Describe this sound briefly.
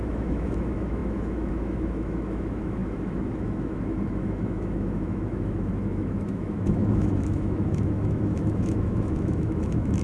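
Car driving along a road: steady engine and tyre noise.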